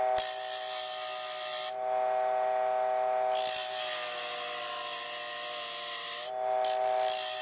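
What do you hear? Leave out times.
Dremel Model 700 mini lathe's small motor running with a steady whine while a pointed chisel cuts into a small wooden spindle.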